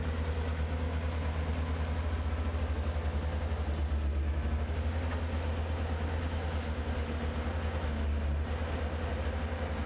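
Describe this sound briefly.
Logset forest machine's diesel engine running steadily with a deep, even hum.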